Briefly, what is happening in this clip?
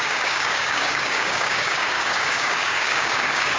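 Concert hall audience applauding steadily.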